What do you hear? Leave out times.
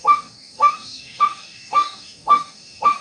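White-breasted waterhens calling.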